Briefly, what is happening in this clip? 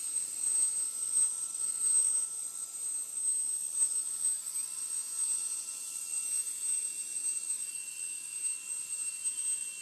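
Sikorsky HH-60G Pave Hawk helicopter starting up on the ground.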